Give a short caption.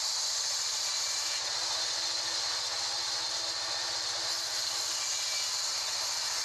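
A sawmill band saw cutting through a mahogany log, a steady high hiss of the blade in the wood.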